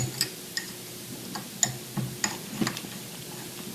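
Light metallic clicks and ticks at irregular intervals as a hex key works the screws that hold the zinc anode on a Max-Prop propeller's end cap.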